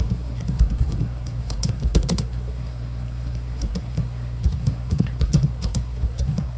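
Typing on a computer keyboard: irregular runs of quick keystrokes with short pauses between words, over a steady low hum.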